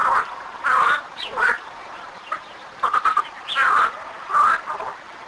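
Water frog croaking with its paired vocal sacs inflated: a string of short croaks, about eight in all, with a quick rattling run of pulses about two and a half seconds in.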